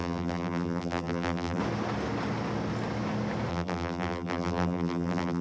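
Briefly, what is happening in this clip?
Amphibious excavator's diesel engine running loud and steady, heard from beside the open cab, with a continuous fine clatter from its pontoon tracks as it drives through the water.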